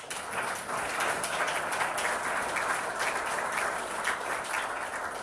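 Audience applause, many hands clapping, breaking out all at once and running on steadily.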